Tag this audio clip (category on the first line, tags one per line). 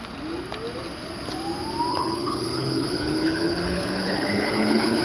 Soundscapes > Urban
rail
tram
tramway